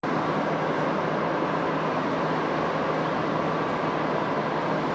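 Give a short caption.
Steady background noise of a train station concourse: an even hiss with a faint low hum, beginning abruptly a moment in.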